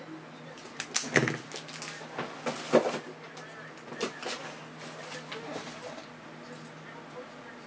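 Several sharp clicks and knocks of things handled on a tabletop, among them a Sharpie marker being set down, with the loudest strikes about one and two and a half seconds in. A faint steady hum runs underneath.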